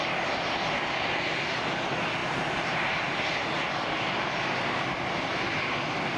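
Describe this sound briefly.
Airbus A320's twin CFM56 turbofan engines running at low thrust as the airliner taxis in after landing: a steady jet engine rush.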